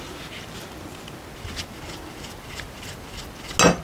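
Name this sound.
metal parts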